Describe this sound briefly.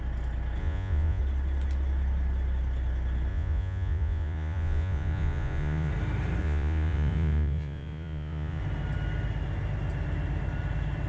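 Freightliner Classic XL diesel running through straight pipes as the truck pulls.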